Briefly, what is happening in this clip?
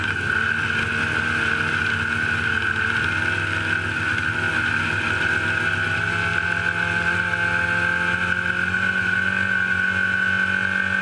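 Trophylite desert race truck driving flat out, its engine running hard.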